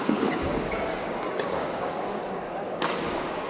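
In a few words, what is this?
badminton racket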